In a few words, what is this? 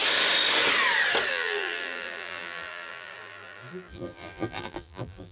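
power saw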